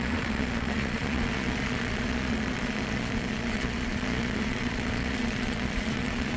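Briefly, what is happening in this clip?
A drone's motors and propellers humming steadily under a rush of wind.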